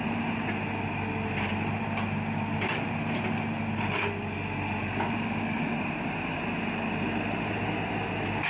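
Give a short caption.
Caterpillar 312 hydraulic excavator's diesel engine running steadily as the machine works, with a handful of sharp knocks.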